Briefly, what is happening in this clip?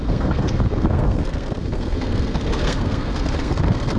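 Heavy wind buffeting the microphone on a fast mountain-bike descent, with the tyres crunching over loose rocky gravel and the bike clattering on the bumps.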